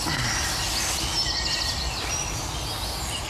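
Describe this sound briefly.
Woodland ambience: small birds chirping in short quick series over a steady low background noise.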